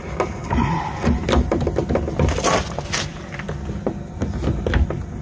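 Irregular metallic clicks and scrapes of a Torx T20 bit on a long extension being fitted into the door-edge access hole and turned on the screw that holds the door handle. The loudest clicks bunch together between about a half and three seconds in.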